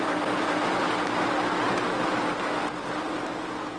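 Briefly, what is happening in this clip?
Motorboat engine running at speed with water rushing past the hull, a steady hum under a wash of spray noise that fades out gradually.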